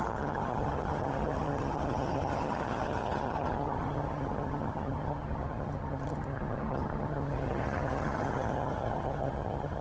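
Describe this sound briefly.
Car driving through city streets.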